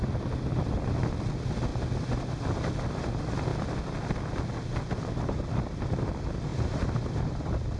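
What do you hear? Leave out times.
Motorcycle riding at a steady speed: the engine's low, steady drone under heavy wind buffeting on the microphone.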